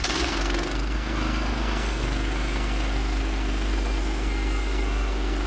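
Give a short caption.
The engine of a Woodland Mills HM126 band sawmill running steadily.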